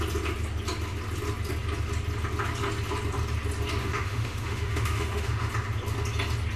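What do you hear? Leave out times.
Toilet water running steadily, with a constant low hum underneath and irregular short scrubbing strokes as the toilet bowl is brushed.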